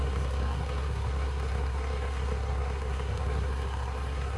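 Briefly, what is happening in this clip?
New Holland 5620 tractor's diesel engine running steadily at a constant speed.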